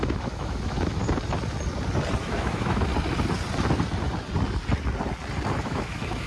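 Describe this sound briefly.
Wind buffeting the microphone of a camera in a moving vehicle, a loud rushing rumble that rises and falls in gusts, with road noise underneath.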